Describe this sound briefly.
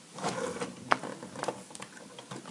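Plastic parts of a Transformers Voyager Megatron action figure clicking and rattling as its joints are turned and folded by hand.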